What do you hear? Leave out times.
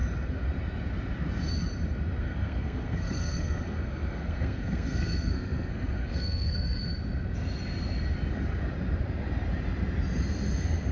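Empty covered hopper grain cars of a Canadian Pacific freight train rolling past close by: a steady heavy rumble of wheels on rail, with short high-pitched wheel squeals again and again.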